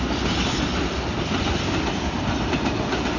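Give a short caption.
M60 (ST44) diesel locomotive, a two-stroke V12, passing close below.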